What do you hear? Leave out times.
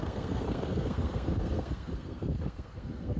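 Light floatplane's propeller engine running at low power as it taxis in on the water, an uneven low putter.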